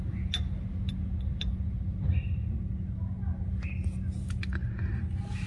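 Small metal tools being handled: a few faint, sharp clicks, the first three about a half, one and one and a half seconds in, over a steady low hum.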